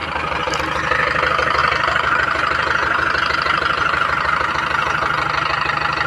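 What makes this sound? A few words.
tractor engine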